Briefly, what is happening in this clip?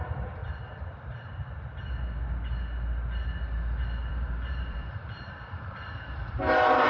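A diesel freight train approaches and passes, its locomotive horn sounding three blasts.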